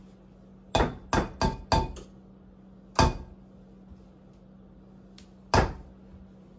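Sharp knocks of a utensil tapped against the rim of a mixing bowl to knock off creamed batter: a quick run of four, then two single knocks.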